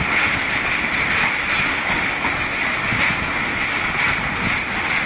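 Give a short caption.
A Pakistan Railways passenger train rolls slowly out of a station, with steady running noise and wheels clattering over the rail joints.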